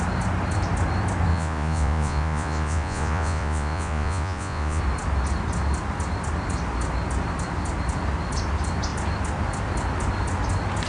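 Crickets chirping steadily at about four chirps a second over a constant low rumble, with one sharper click near the end.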